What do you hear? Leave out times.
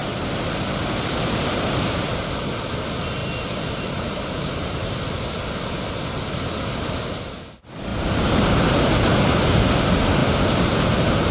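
Floodwater rushing out through the open gates of Darna dam: a steady, heavy rush of churning water.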